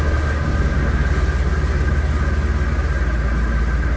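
Steady low drone of a diesel vehicle on the road, heard inside the cab, with a few faint steady high tones above it.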